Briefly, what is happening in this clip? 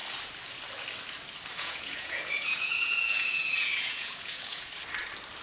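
Hose water spraying and splashing onto an elephant's wet hide as it is scrubbed by hand, a steady patter with short splashy strokes.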